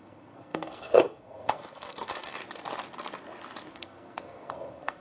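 Kitchen cookware clatter about a second in, then a couple of seconds of scraping and rubbing with small clicks.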